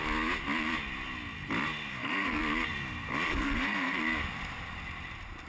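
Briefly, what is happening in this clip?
Dirt bike engine being ridden hard, revving up and dropping back over and over as the throttle is opened and shut, with the pitch rising through each pull and falling on each lift-off.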